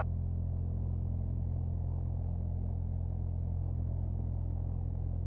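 Piper PA-28-181 Archer's four-cylinder Lycoming O-360 engine running steadily at low power before the takeoff roll, heard from inside the cockpit as an even hum.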